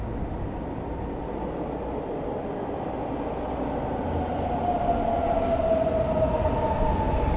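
Subway train pulling into an underground station, its rumble growing steadily louder as it nears, with a high whine joining about halfway through.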